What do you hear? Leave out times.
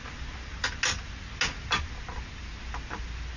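Small sharp plastic clicks and ticks from the switch parts of a Philips D8254 radio cassette player being fiddled into place by hand.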